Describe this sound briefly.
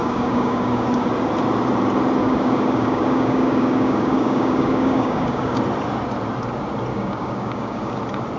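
A vehicle's engine running, heard from inside the cabin while driving, with rain on the windscreen.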